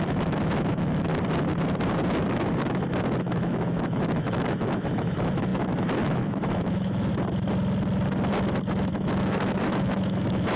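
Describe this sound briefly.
A motorcycle engine runs under way beneath heavy wind noise on the microphone. Its note holds steady.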